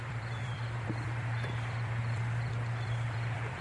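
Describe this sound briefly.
Open-air background noise under a steady low hum.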